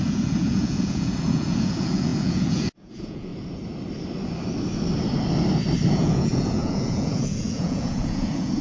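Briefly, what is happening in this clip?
Water gurgling and trickling as a soft filter bottle is dipped and filled in a lake.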